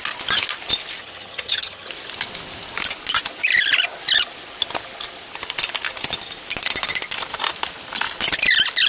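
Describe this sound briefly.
Metal hand tools clinking, tapping and scraping on a mud-caked single-cylinder diesel engine as it is taken apart: irregular small metallic clicks with a few short scraping sounds.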